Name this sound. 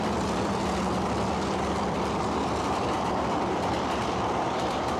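diesel locomotive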